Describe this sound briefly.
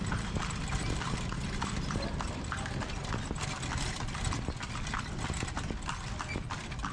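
Kalesa horse's hooves clip-clopping steadily on the street as it pulls the carriage.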